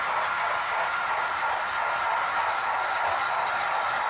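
HO scale model freight cars rolling along the track, making a steady, even hiss of small metal wheels on the rails.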